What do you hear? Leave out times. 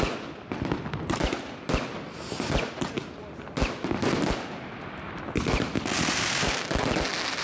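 Mascletà-style firecracker display: a quick run of separate sharp bangs.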